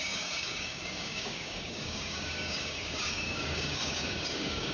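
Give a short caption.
Freight train of enclosed autorack cars rolling past close by: a steady loud rush and rattle of steel wheels on rail.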